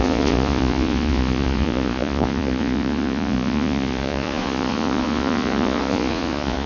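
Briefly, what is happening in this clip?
Barn ventilation running with a steady hum.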